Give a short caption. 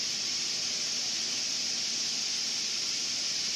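Steel wire drawing machine running at speed.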